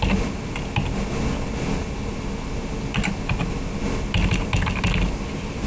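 Typing on a computer keyboard: uneven key clicks, some coming in quick little runs.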